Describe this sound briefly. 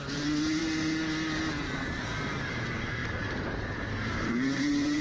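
Off-road motorcycle engine running under throttle on a gravel trail, heard from on the bike.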